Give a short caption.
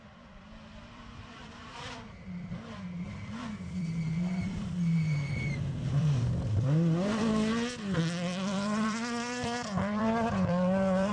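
Rally car engine revving hard through the gears on a gravel stage, its pitch climbing and dropping with each shift.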